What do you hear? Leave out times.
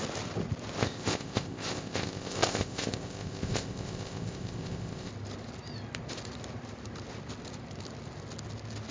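Crinkly material handled by hand.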